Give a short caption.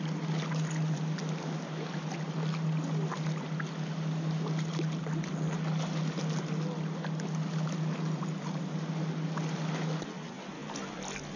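Water lapping and splashing around an inflatable kayak.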